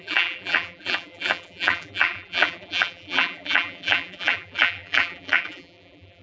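Kitchen knife chopping ginger into small pieces on a wooden cutting board: steady knocks of the blade on the board, a little under three a second, stopping about five and a half seconds in.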